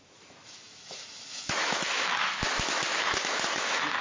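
A string of firecrackers going off: after a soft hiss, a loud rapid crackle of sharp pops starts about two seconds in and keeps going.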